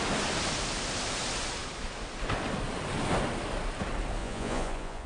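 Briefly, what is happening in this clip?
Ocean surf crashing, a loud rushing wash of waves that surges several times.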